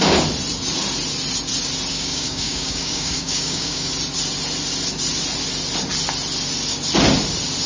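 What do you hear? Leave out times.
Compressed-air paint spray gun hissing steadily as paint is sprayed onto corrugated steel sheet, over a steady low hum.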